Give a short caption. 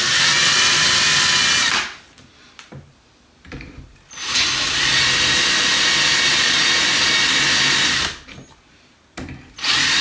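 Cordless 18-volt drill with a 13/64-inch bit boring holes about a quarter inch deep into a wooden board, through the holes of metal mounting brackets.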